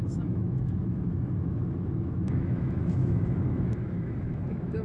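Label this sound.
car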